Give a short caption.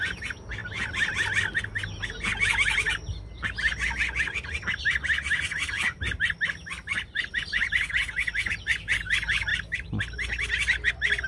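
Goslings peeping rapidly and continuously in high, thin calls.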